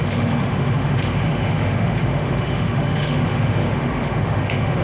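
A few faint, sharp clicks, a second or two apart, as walnuts are cracked into small pieces by hand over a glass bowl. A steady low hum runs underneath.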